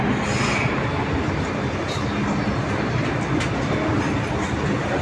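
Inside the car of an MTR M-Train electric multiple unit on the move: a steady rumble of wheels and running gear on the track, with a few sharp clicks.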